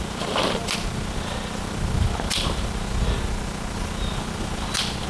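Three short, sharp clicks or snaps at uneven intervals, over a faint low rumble.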